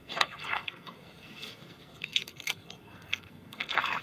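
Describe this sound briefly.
Water sloshing and splashing in a shallow metal basin as freshly pulled radishes are rubbed clean by hand, in a few short bursts.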